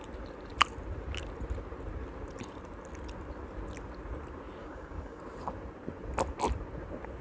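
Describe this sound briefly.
Close-miked chewing of a laddu, with many short wet mouth clicks and smacks.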